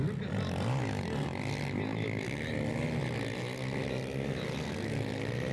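Several 250 cc motocross dirt bikes revving and accelerating through a sandy corner, their engine notes rising and falling over one another.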